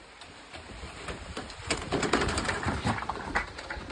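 Rain falling, heard as a haze of scattered taps and patter that gets louder about halfway in, with some rustling.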